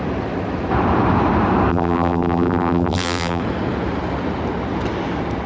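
Steady road traffic noise from cars along a seafront road, with a brief loud hiss about three seconds in.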